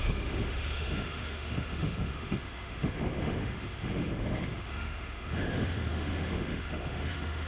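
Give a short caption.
Triumph Tiger 900 Rally Pro's three-cylinder engine running at low revs as the motorcycle rolls slowly over stony ground, a steady low rumble under wind and tyre noise.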